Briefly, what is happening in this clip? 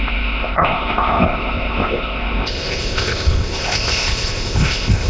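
Hooked fish splashing and thrashing at the water's surface as it is drawn in to the shore on a line, with a few sharp splashes over a steady hiss.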